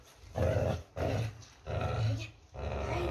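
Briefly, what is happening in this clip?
Pit bull growling in about five bursts with short pauses between, while gripping and tugging a spring-pole rope.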